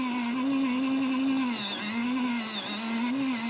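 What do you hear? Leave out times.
X-ACTO Mighty Mite electric pencil sharpener grinding a pencil.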